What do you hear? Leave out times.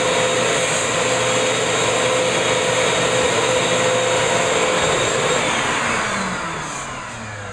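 Vacuum cleaner switched on and running steadily with a constant whine as its hose nozzle sucks debris out of an open wall outlet box.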